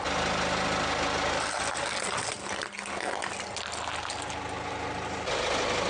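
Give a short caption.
Car engine idling as the tyre rolls slowly over plastic toy vehicles. About five short bursts of plastic cracking and crunching as each toy is crushed.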